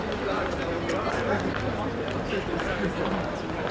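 Busy street ambience: indistinct voices of passersby talking, over a steady city background with scattered footsteps.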